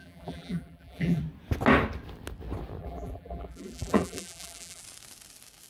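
A small turned wooden box knocked against a wooden tabletop several times, the loudest knock about one and a half seconds in and another a couple of seconds later. Then a faint high hiss that fades away.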